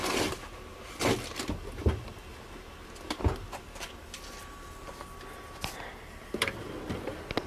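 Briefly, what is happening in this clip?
Rummaging through boxes and clutter on a workbench: irregular clattering, knocks and rustling as tools and parts are shifted about.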